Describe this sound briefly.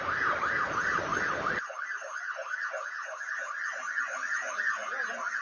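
Motorcycle anti-theft alarm sounding without a break, a fast warbling siren-like wail that can pass for a police siren.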